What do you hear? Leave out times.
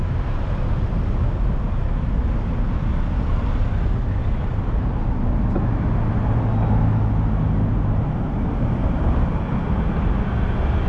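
City street traffic heard from a moving bicycle: motor vehicles running by with a steady rumble of engines and tyres.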